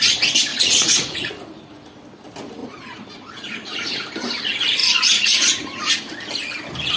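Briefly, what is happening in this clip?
A group of budgerigars chattering and squawking, in loud spells of fast, busy chatter with quieter gaps between.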